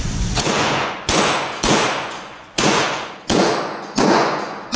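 Semi-automatic pistol fired seven times in quick succession at steel targets, shots about two-thirds of a second apart, each followed by reverberation inside an indoor range.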